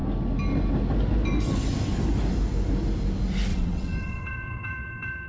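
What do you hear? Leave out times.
Train horn sounding over the steady rumble of a passing train.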